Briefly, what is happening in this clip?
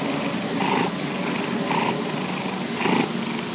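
Domestic cat purring quietly and steadily, close to the microphone, with an even rhythm as the purr repeats through each breath.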